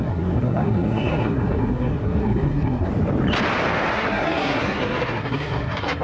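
Wind rushing over the microphone of a camera on a moving motorcycle, over a low rumble of the ride. About three seconds in, the rush turns louder and hissier and buffets unevenly.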